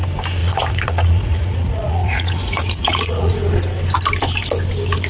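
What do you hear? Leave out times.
Water and wet sand dripping and splashing into a basin of muddy water as a soaked lump of sand is squeezed and crumbled by hand.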